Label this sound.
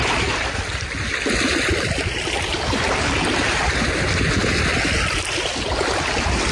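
water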